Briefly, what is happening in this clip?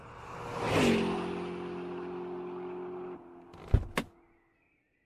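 A taxi pulling up.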